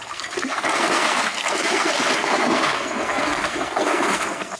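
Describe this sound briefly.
Legs wading through a shallow muddy pool.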